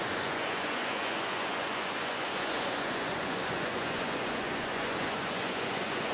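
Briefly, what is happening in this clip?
Ocean waves breaking and whitewater rushing, a steady wash of noise without a break.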